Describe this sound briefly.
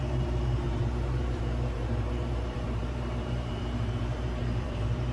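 Steady low mechanical hum with a few constant tones and a light fan hiss, from the refrigeration unit of a glass-shelved flower display cooler.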